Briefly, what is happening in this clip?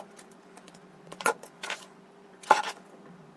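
Cardboard and balsa model parts handled and set down on a cutting mat: scattered light taps, clicks and rustles, with a few sharper knocks. A faint steady hum runs underneath.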